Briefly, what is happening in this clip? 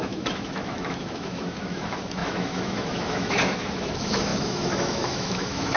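A train of railway coaches rolling slowly past, with irregular clicks and knocks from the wheels and couplings over a steady low hum. Rain and wind noise on the microphone run throughout.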